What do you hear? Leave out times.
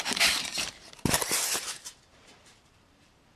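Plastic packaging bags crinkling and rustling against styrofoam and cardboard as packed parts are handled inside a shipping box.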